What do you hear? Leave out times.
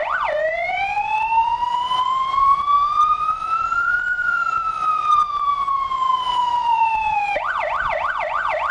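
Star 1142 fire engine's siren cycling through its tones.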